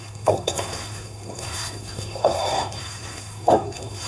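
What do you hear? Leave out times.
Hand mixing oiled, spiced potato wedges in a glass baking dish: irregular wet rustling and squelching, with several sharp knocks of potatoes against the glass.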